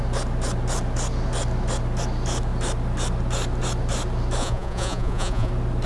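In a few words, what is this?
spray can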